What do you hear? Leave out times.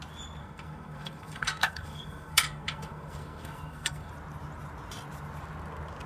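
Irregular metallic clinks and taps as an aluminium solar-panel mounting rail is fitted and its bolts tightened onto tile-roof brackets.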